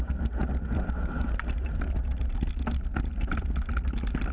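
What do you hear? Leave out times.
Wind buffeting the mountain bike's action-camera microphone as a heavy, steady rumble, with the bike rattling and clicking over the rough trail at speed.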